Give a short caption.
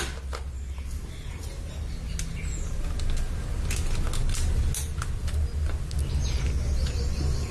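Clicks and knocks of hard plastic as a battery compartment cover is fitted onto the underside of a toy RC quad.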